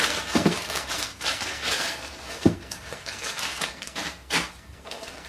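Clear plastic packaging bag crinkling and rustling in irregular crackly bursts as a pair of sandals is unwrapped from it in the box.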